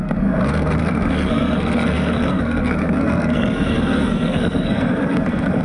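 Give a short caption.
A road vehicle's engine running while driving, with road and wind noise. Its pitch steps up and down a few times as the speed changes.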